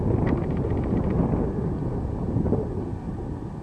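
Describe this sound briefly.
Wind buffeting the microphone: an uneven, gusting low rumble with no steady pitch.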